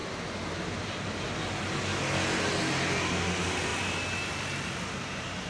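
Loaded diesel cargo truck passing close by: its engine hum and rushing tyre noise swell to a peak about two and a half seconds in, then fade as it drives on.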